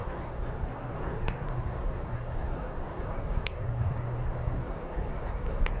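Motorcycle helmet's plastic visor holder clicking sharply three times, about two seconds apart, as it is pushed and worked loose by hand.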